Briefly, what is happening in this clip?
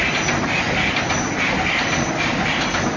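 CNC welded wire mesh machine running.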